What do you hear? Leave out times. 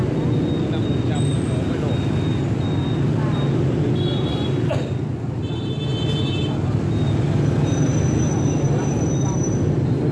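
Dense scooter and motorbike traffic.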